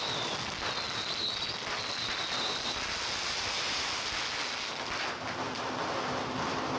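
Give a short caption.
A long string of firecrackers going off in a dense, continuous crackle.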